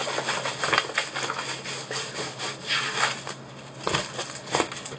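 Crinkling of a diamond painting canvas with its plastic cover film as it is rolled by hand: irregular rustling with a few sharper crackles.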